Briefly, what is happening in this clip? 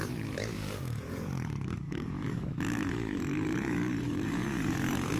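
Motocross dirt bike engines revving hard, their pitch rising and falling over and over as the bikes ride along the dirt track.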